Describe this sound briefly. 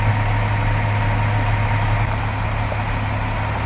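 Fire engines running at idle.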